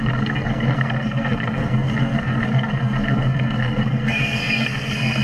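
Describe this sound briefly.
PKP Tkt48 steam tank locomotive running, heard close from its side: a steady mechanical hum of several level tones.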